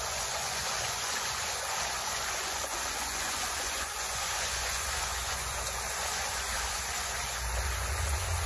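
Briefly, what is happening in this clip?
Creek water rushing and pouring over the edge of a small concrete spillway: a steady hiss that grows gradually louder.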